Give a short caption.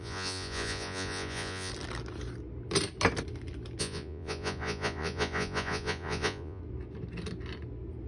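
Hard plastic toy pieces clicking and clattering as they are handled and dropped onto a plastic tray, with a clear plastic bag crinkling.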